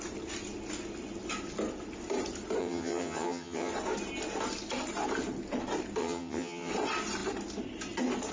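Metal spoon stirring meat and spice paste in an aluminium pot, with irregular scrapes and clinks against the pot's sides starting about one and a half seconds in, over a steady low hum.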